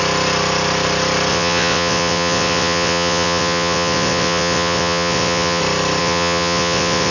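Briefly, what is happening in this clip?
Pressure washer running steadily, its motor holding one even pitch the whole time.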